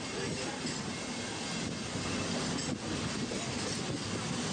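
Narrow-gauge steam train heard from an open passenger car as it rolls along: a steady rumble of wheels on rail with a few knocks from the track.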